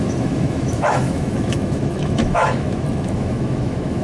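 A dog barking twice, about a second and a half apart, over the steady low running of a pickup truck's engine heard from inside the cab.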